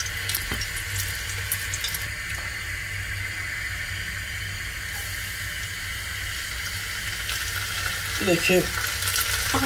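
Cheese frying in hot oil in a frying pan: a steady sizzle as floured braided string cheese cooks, with a few light clicks of metal tongs.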